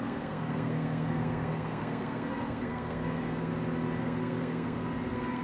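Tour speedboat's engines running steadily at cruising speed, heard from aboard, with wind and rushing water over the drone; the engine pitch shifts slightly under half a second in.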